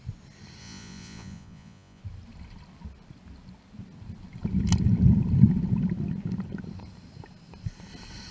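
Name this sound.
scuba regulator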